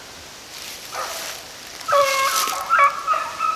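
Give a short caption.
Beagles baying in the distance, the pack giving voice in a mix of long held howls and short yelps as they run a rabbit's trail.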